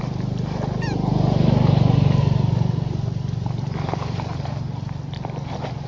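A motor vehicle engine passing by: a steady hum that swells to its loudest about one and a half seconds in, then fades. A brief high falling squeak comes about half a second in, and light clicks and crackles of dry leaves run under it.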